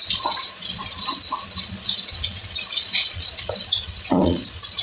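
Onion, tomato and spice masala sizzling and crackling in hot oil in a steel kadai, with many small scattered pops over a low hum. A brief muffled sound about four seconds in is the loudest moment.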